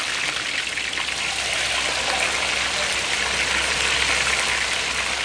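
Whole jelawat and red tilapia deep-frying in a wok of hot oil: a steady, loud sizzle that swells a little in the middle as the tilapia goes in.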